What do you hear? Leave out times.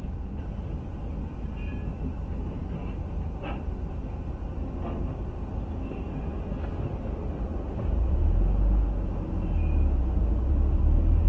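Freight train rolling past a level crossing: a steady rumble with faint clanks of the wagons.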